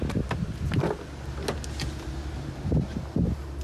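Clicks from a 2019 Alfa Romeo Giulia's rear door as the car is unlocked and the door is opened. Several sharp clicks come in the first two seconds, the loudest about a second in, and two duller thumps follow near the end.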